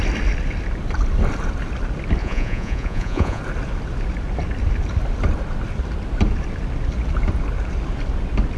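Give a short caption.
Kayak paddling: the paddle dipping into the water and water lapping along the hull, with scattered small knocks.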